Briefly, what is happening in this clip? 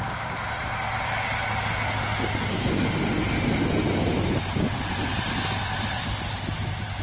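InterCity 125 High Speed Train with Class 43 diesel power cars passing.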